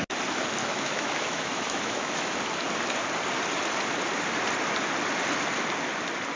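Strongly acidic hot spring churning and bubbling at its surface: a steady splashing rush of water. It breaks off for an instant about a third of half a second in.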